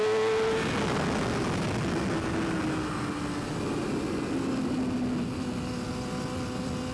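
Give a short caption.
BMW S1000RR's inline-four engine at racing speed, heard from onboard with wind rush.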